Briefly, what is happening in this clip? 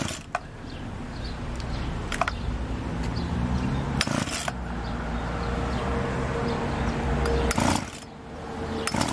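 Two-stroke 40cc Craftsman chainsaw being pull-started.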